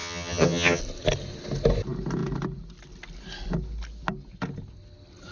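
Irregular knocks and thumps of handling and gear in a fishing boat, over a low rumble that fades about two and a half seconds in.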